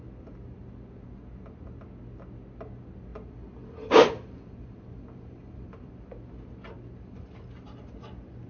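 A spring-loaded manual solder sucker fires once with a single loud snap about halfway through, pulling solder from a joint to free a component stuck in the circuit board. Faint small ticks of tools being handled come and go around it.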